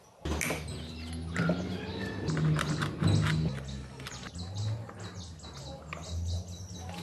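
Clicks and light rattles of small metal parts, a bolt and cables being handled on a scooter engine, with birds chirping in the background and a low hum.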